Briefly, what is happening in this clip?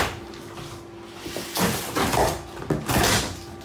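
A parcel being unpacked by hand: its yellow wrapping tearing open and cardboard flaps scraping and rustling, in a run of short, irregular noisy bursts.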